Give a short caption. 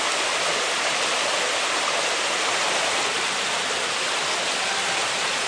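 Shallow rocky stream rushing and splashing over boulders in a steady watery rush.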